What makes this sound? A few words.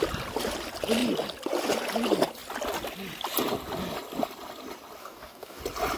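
water splashing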